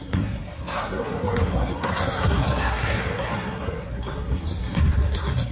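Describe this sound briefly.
A basketball bouncing on a hardwood gym floor, with many short knocks throughout, among indistinct voices of players and spectators calling out, echoing in a large gym.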